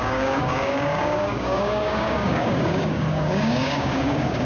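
Several banger race cars' engines revving hard at once as the pack races round a shale oval, their pitches rising and falling and overlapping.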